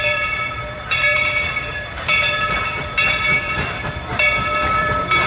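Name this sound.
locomotive bell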